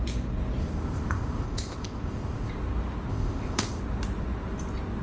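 Small clicks and smacks of young children eating at a table, scattered and faint over a low room hum, with one sharper click nearly four seconds in.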